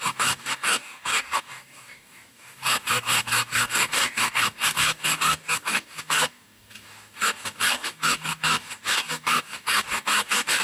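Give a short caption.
Hacksaw cutting through a bamboo pole, quick back-and-forth rasping strokes in several runs with short pauses between them.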